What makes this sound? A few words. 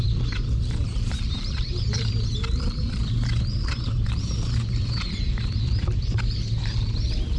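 cat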